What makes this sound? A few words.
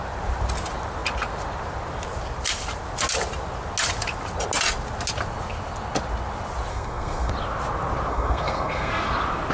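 clicks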